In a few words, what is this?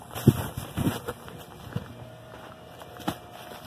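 footsteps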